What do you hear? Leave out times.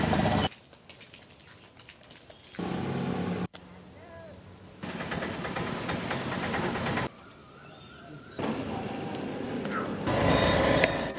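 Outdoor ambience of several short clips spliced together.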